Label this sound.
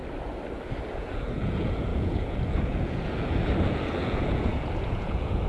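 wind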